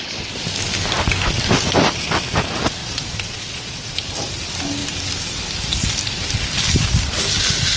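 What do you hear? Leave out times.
Steaks sizzling steadily on a hot cast-iron grill pan over a gas grill, with a few sharp clicks of metal tongs against the meat and pan.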